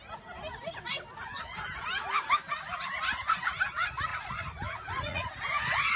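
A group of people laughing together, many voices overlapping in high, breathy bursts, growing louder near the end.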